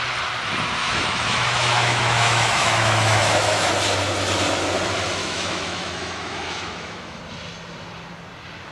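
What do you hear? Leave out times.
Bombardier Dash 8 Q400 turboprop airliner at takeoff power.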